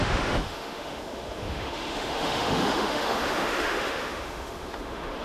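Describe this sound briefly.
Sea surf washing against a rock jetty, with wind buffeting the microphone.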